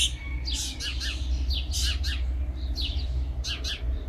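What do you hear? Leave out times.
Small birds chirping: many short, high calls throughout, over a steady low rumble.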